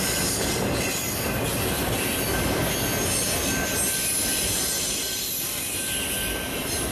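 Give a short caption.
Autorack freight cars rolling past: a steady rumble of steel wheels on rail, with a thin high wheel squeal over it.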